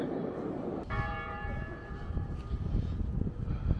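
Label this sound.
church bell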